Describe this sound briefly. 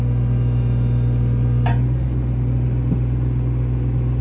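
Takeuchi TB216 mini excavator's diesel engine running steadily.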